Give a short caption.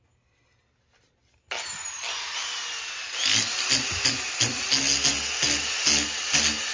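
Cordless drill spinning a sanding disc against charred wood, abrading the burnt surface.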